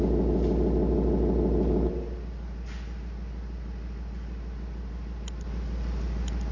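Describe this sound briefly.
Mercedes G400d diesel idling through an active exhaust sound system.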